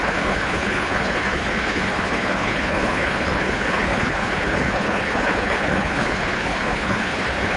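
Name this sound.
machinery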